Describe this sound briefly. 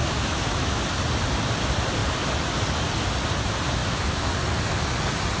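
Large waterfall close up: a mass of river water pouring and crashing over rocks in a steady, unbroken rush.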